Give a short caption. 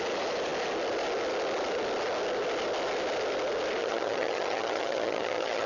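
Home-built turbocharger gas turbine engine running steadily under combustion, very loud and even.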